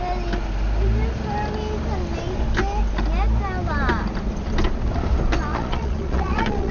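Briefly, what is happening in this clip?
Cabin sound of a 2003 Land Rover Discovery 2 crawling slowly over a rough dirt trail: the engine runs low and steady under frequent clicks and rattles of the cab and loose items jolting over the ruts.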